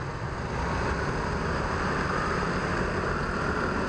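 Motor scooter pulling away from a standstill in traffic: engine and wind on the microphone make a steady low rumble that grows louder about a second in.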